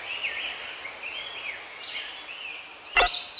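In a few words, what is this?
birds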